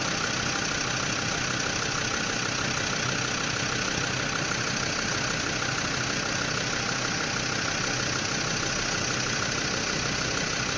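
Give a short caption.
A vehicle engine running steadily, its sound and level unchanging throughout.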